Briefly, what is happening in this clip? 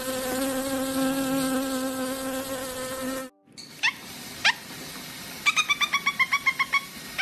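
A short monkey call.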